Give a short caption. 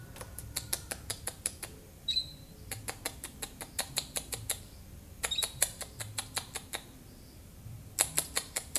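A young wild-caught male crimson sunbird starting to sing in its cage.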